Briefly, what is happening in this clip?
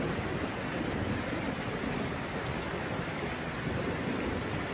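Steady rain: an even, unbroken hiss of rainfall with a low rumble underneath.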